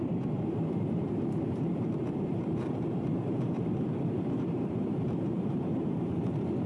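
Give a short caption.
Steady cabin noise inside a Boeing 777-200ER in flight: the even drone of its Pratt & Whitney PW4074D turbofans and the airflow past the fuselage, with a steady hum underneath.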